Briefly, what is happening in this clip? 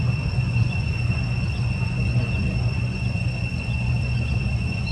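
Insects droning steadily in two high, unbroken tones over a low rumble.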